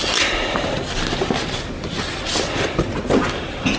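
Paper and cardboard being handled as a box is unpacked and a greeting card is lifted out: a couple of sharp clicks at the start, then soft rustling and rubbing.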